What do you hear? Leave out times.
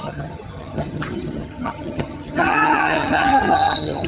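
Outdoor foot-volleyball game: players shout short calls, and the ball is kicked sharply a few times.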